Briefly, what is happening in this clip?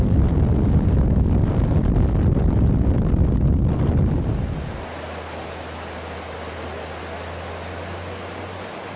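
Motorcycles running, with heavy wind rushing over the microphone while riding, in loud stretches broken by short quieter gaps.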